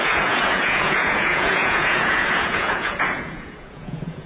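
Audience applauding, which stops fairly abruptly a little after the middle, leaving a faint murmur of voices.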